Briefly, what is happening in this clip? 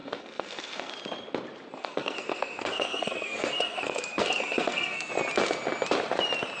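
Fireworks and firecrackers going off: a rapid, irregular series of loud bangs and sharp cracks.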